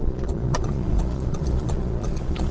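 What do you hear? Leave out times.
Car driving, heard from inside the cabin: a steady low rumble of engine and road noise, with a few scattered clicks and knocks.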